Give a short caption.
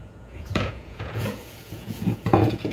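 Kitchen dishes and utensils being handled: a handful of separate clinks and knocks of a plate, bowl or cutlery set down and moved on a counter.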